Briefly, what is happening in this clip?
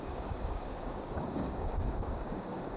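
Steady high chirring of crickets in the flooded fields.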